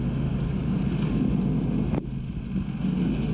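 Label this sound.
ride-on mower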